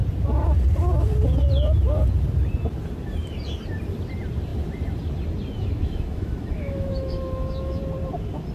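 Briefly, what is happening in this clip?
Domestic chickens clucking in short, pitch-bending calls.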